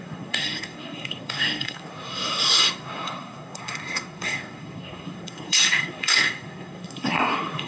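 A man chewing a mouthful of very spicy curry, with wet mouth clicks and smacks and a breathy rush of air about two and a half seconds in. Two sharp clicks come around five and a half seconds in.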